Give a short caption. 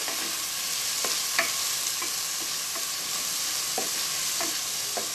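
Sliced onions sizzling in hot oil in an aluminium pressure cooker, stirred with a wooden spatula that knocks and scrapes against the pot now and then.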